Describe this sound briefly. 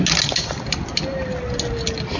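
Steel carabiners and a zip-line trolley clinking and clicking as they are handled and clipped onto the cable.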